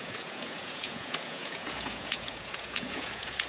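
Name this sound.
fire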